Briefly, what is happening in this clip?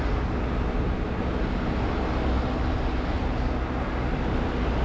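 Car on the move: a steady mix of engine and tyre-on-road noise, dominated by a deep rumble.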